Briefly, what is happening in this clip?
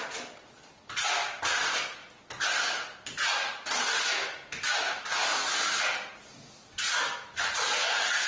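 Plastering trowel scraping the white set coat of finish plaster across a wall.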